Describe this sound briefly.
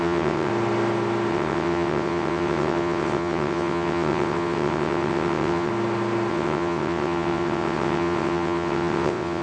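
Circular sawmill running steadily with no cut being made: a constant machine hum with a strong steady pitched tone.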